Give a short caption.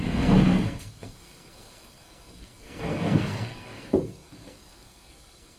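Sliding wooden door pushed open along its wooden track in two long slides.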